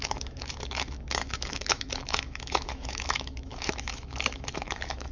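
The foil wrapper of a Pokémon TCG Scarlet & Violet 151 booster pack crinkling and crackling in the hands as it is worked open, in many irregular sharp crackles.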